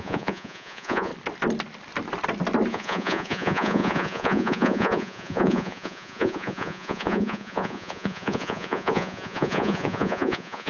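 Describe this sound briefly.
Hail falling hard: a dense patter of many small impacts.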